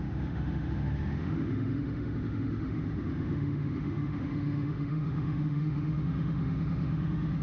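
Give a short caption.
Ducati SuperSport motorcycle engine idling steadily.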